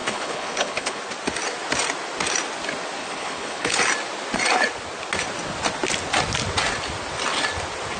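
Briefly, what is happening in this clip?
Large knife blade chopping and scraping into dry, hard soil: irregular sharp ticks.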